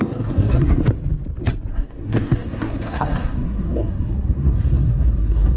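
A hooked giant snakehead splashing at the surface as it is reeled in beside the boat, with a few sharp clicks from handling the rod and reel. Wind rumbles on the microphone, and a steady high insect whine runs underneath.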